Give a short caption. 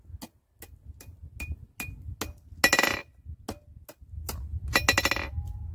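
Hand hammer striking hot 3/8-inch rebar on a steel anvil.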